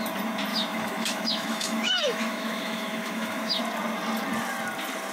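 A small child's short, high-pitched squeals, the clearest one about one and a half seconds in sliding down in pitch, over a steady low hum that fades out about halfway through.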